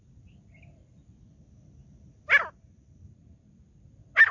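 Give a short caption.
Grey francolin calling.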